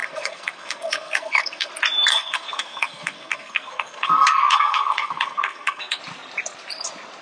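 Volleyball players slapping hands down the pre-match handshake line, mixed with sneakers squeaking on the gym floor: a rapid, irregular run of short sharp slaps and squeaks, several a second.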